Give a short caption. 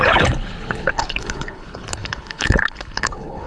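Sea water sloshing and bubbling around a snorkeller's camera.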